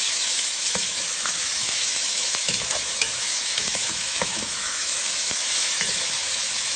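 Chopped okra and tomato paste sizzling in hot oil in a pot as they are stirred, the stirring utensil clicking against the pot every second or so.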